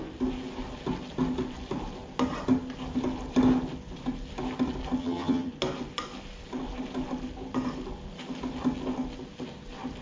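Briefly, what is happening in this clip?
Noodles and chicken stir-frying in a wok.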